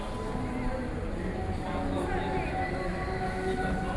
Ln., Kangding Rd., Wanhua Dist., Taipei City - SoundWalk